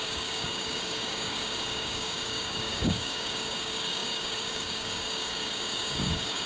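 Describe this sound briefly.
Steady electrical hum and hiss of a camcorder's own recording noise.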